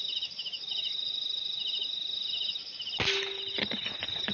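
Crickets chirping steadily in a fast pulsing pattern, then about three seconds in a single sharp air rifle shot, followed by a brief ringing tone and a few faint clicks.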